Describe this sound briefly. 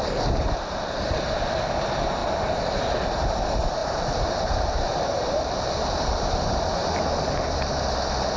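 Hailstorm: hail and heavy rain pelting down in a loud, steady roar, with wind buffeting the microphone.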